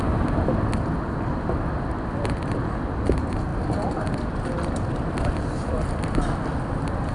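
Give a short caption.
City street ambience.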